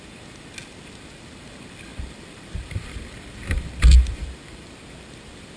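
Underwater camera housing jostled on the sea floor: a low rumbling scrape builds over about a second and peaks in one sharp knock about three and a half seconds in. A few faint ticks come before and after it.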